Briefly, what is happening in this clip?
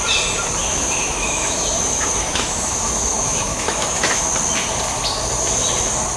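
Steady high-pitched insect chorus in tropical forest.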